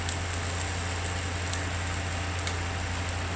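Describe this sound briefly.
Beef satay sizzling over charcoal in a small metal grill, a steady hiss broken by a few sharp pops, over a steady low hum.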